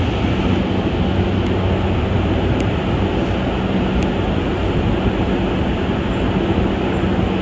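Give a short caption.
Mexico City Metro Line 2 rubber-tyred train running, a dense steady rumble and rush of the ride heard from aboard.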